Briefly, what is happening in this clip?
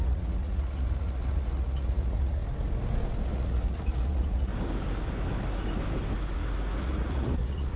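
Bus engine running and road noise from a moving bus, in several clips cut together.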